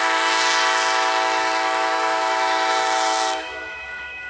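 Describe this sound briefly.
Air horn of an Amtrak GE P42DC locomotive blowing the grade-crossing signal: long, long, short, long.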